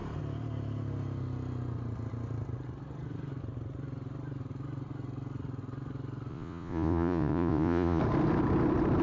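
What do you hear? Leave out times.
Honda 250cc dirt bike engine running as the bike rides along a dirt trail, heard from a distance at a moderate level.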